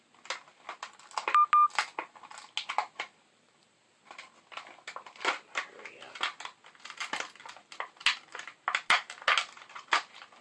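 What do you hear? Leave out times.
Stiff plastic packaging of a pack of false eyelashes being pried and worked open by hand: irregular clicks and crackles of the plastic.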